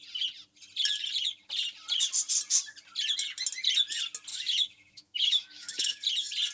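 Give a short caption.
A flock of small cage birds chattering and squawking, a near-continuous run of high chirps with short gaps.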